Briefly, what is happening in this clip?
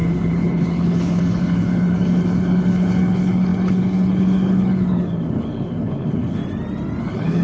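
Preserved bus's diesel engine pulling under load, heard from inside the saloon.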